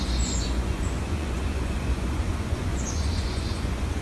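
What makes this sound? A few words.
chickadee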